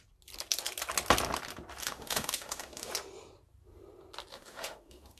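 Hard plastic graded comic book slab cases being handled and swapped: a run of quick plastic clicks and clacks, busiest in the first three seconds and sparser after.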